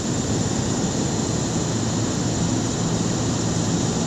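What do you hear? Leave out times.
Steady outdoor background noise.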